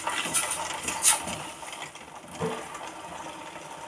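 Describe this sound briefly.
Wooden spoon stirring sugar and water in a steel bowl, with a few light knocks of the spoon against the metal, over a faint steady hum.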